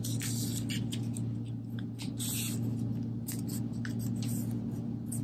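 A strip of paper being folded into thirds and creased by hand against a tabletop: soft, scattered rustles and scrapes of paper.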